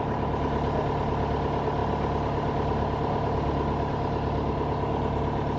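Drill rig's engine running steadily: a constant, unbroken drone with a steady higher tone on top.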